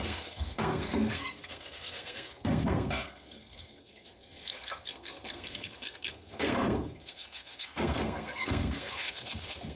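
Rough scrubbing of an armadillo's banded shell and skin, in repeated strokes, with tap water running over it.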